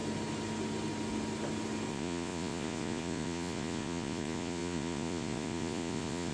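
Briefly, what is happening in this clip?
Miyano ABX-51TH2 CNC lathe running: a steady machine hum with several steady tones.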